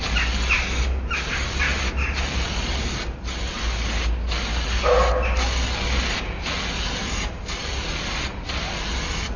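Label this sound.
spray can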